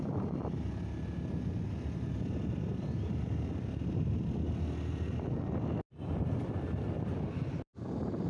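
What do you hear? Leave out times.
Motorbike engine running at road speed with wind rushing over the microphone while riding.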